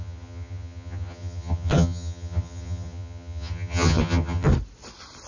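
A cat pawing and biting at a gift wrapped in brown kraft paper: a sharp thump about two seconds in, then short bursts of paper rustling and crinkling from about four seconds on.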